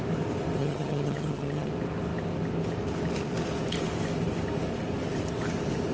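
Steady low room hum and hiss, with a faint click about four seconds in.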